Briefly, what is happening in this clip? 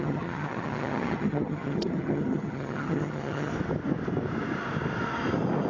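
Articulated city bus driving past, its engine and tyre noise building as it nears.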